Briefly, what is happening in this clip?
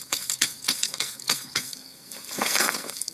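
Bare hands slapping and patting a wet earth-and-straw mix into place on a low wall.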